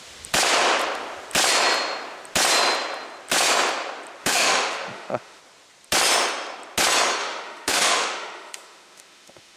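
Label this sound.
revolver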